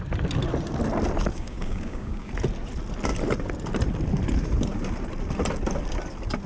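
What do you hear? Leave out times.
Electric mountain bike ridden over dirt, pavers and a wooden ramp: heavy wind rumble on the microphone with the bike's frame and tyres rattling and knocking over the bumps.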